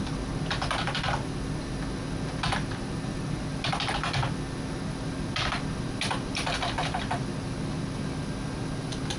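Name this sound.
keyboard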